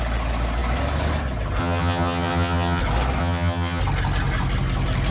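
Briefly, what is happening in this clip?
1977 GMC truck's engine running steadily under way, its engine speed rising and falling several times as the truck is driven.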